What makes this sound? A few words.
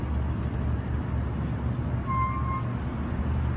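traffic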